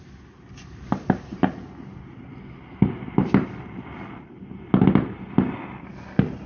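Fireworks bursting: a scattered series of sharp bangs, a few at a time, with a quick cluster of several about four and a half seconds in.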